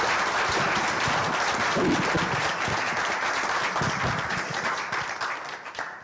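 Audience applauding, a dense clapping that fades away near the end.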